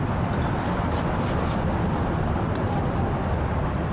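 Steady low background rumble of a busy street market, with a few short, light clicks and rustles scattered through it.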